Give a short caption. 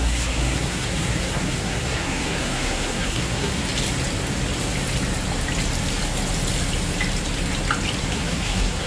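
Batter-coated chicken wings deep-frying in hot oil in a pan: a steady sizzle with constant small crackles.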